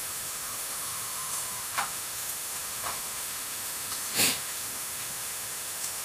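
Wontons frying gently in oil that is only just starting to bubble, a faint sizzle with scattered small pops. About four and a half seconds in there is a louder crackle as another wonton goes into the oil.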